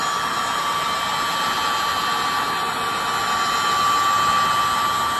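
Wagner heat gun running: a steady blowing hiss with a steady high whine, getting slightly louder about three and a half seconds in.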